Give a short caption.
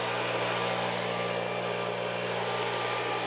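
Makita four-stroke backpack leaf blower running at high throttle with a steady pitch.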